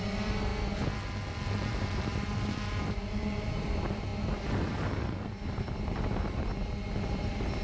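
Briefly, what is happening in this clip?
Quadcopter drone's electric motors and propellers buzzing close to the camera mounted on it, a steady pitched hum that shifts in pitch briefly now and then as the motors adjust.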